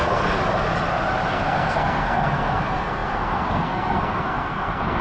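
Steady rumble of highway traffic on a bridge, a semi truck among it, easing off slightly toward the end.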